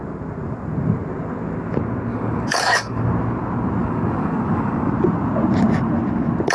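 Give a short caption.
Camera-shutter sound from the drone's controller app as the DJI Mini 3 Pro takes each hyperlapse frame.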